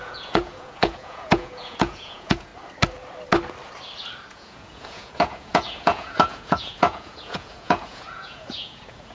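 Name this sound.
cleaver chopping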